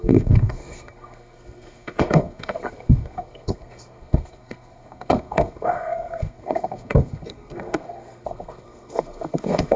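Metal briefcase-style card box being unlatched and opened by hand: a series of sharp clicks and knocks from its metal latches and lid, with a few dull thunks.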